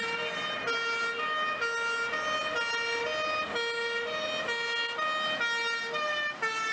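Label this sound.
fire engine siren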